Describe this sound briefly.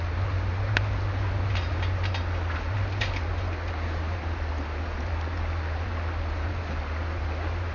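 Stainless steel wood gas stove parts clinking and knocking as they are handled and fitted together.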